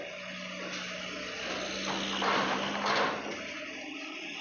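Heavy diesel box truck driving slowly past close by over a steel ferry ramp, its engine running steadily. Two loud short bursts of noise come about half a second apart a little over halfway through.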